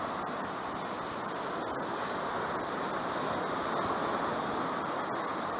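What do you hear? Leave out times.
Ocean surf breaking and washing up a sandy beach: a steady rush of waves that swells slightly and falls back.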